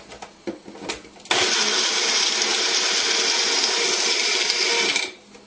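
Small personal blender grinding tomato, onion and spices into a coarse wet paste: the motor starts abruptly about one and a half seconds in, runs steadily for nearly four seconds, then stops. A few light knocks come before it.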